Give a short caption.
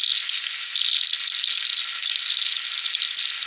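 Soldering wire joints at the bench: faint small clicks and crackles.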